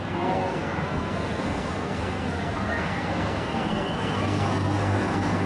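Road traffic noise: a continuous mix of passing vehicle engines, with a low engine drone growing louder about four and a half seconds in. Faint voices are in the background.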